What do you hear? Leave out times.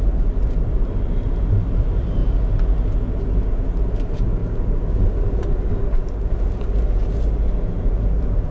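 Car driving along at a steady pace: a steady low rumble of driving noise picked up by a camera mounted on its hood, with a few faint clicks.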